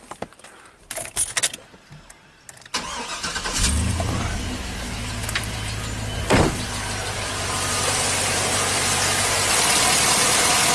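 After a few faint knocks, the 2005 Chevy Silverado 2500HD's V8 cranks and starts about two and a half seconds in and settles into a steady idle, running with a misfire that moved from cylinder two to cylinder four after the spark plug wires were swapped, pointing to a faulty plug wire. The engine grows louder near the end, heard close up from the engine bay.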